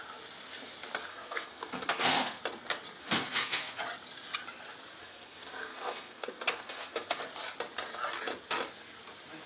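Metal utensil clattering and scraping against a cooking pan in quick, irregular strokes as the sauce is worked, stopping about eight and a half seconds in and leaving only a steady hiss.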